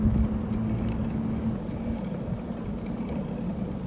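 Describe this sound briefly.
Bicycle riding on smooth asphalt: steady tyre rolling noise and wind on the microphone, with a faint steady low hum through most of the ride.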